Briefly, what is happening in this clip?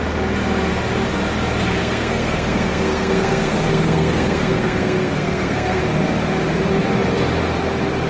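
1993 Zamboni ice resurfacer running as it drives across the ice: a steady machine hum with a low rumble underneath.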